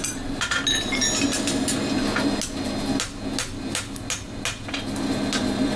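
Hand hammer tapping a pritchel through the nail holes of a steel horseshoe on the anvil, punching out the holes marked by the stamp: a dozen or so light, sharp metal knocks at an uneven pace.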